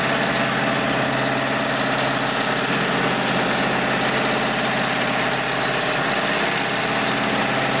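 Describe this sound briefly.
HIGHTEX 72600PLK2 heavy-duty programmable pattern sewing machine running steadily at high speed, stitching through thick red polyester lifting-strap webbing. It makes a loud, even mechanical drone with a needle rhythm too fast to count.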